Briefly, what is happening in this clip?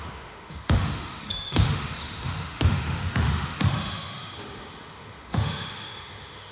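Basketball dribbled and bouncing on a hardwood gym floor.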